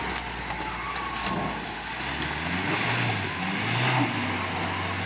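Toyota 4Runner's engine revving up and easing off a few times as it drives through a muddy trail, with tyre and mud noise and scattered clicks over it.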